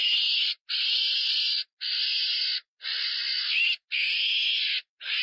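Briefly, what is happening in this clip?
Ferret-badger lure call.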